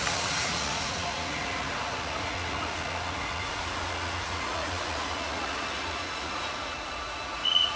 Rijeka, OS NT, Football for park